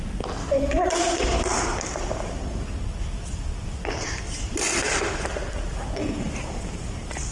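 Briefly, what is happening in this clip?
Badminton racket hitting shuttlecocks.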